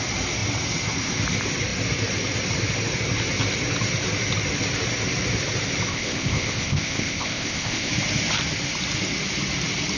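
Shallow stream flowing steadily through undergrowth, with a steady high-pitched drone of night insects over the water and a light click about eight seconds in.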